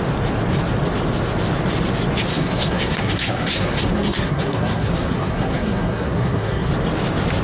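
Stiff tarlatan cloth, balled in a gloved hand, rubbing in circles over an inked zinc intaglio plate: a soft, scratchy scrubbing with small crackles, thickest in the first half. This is the wipe that clears excess ink from the plate's surface. A steady low hum runs underneath.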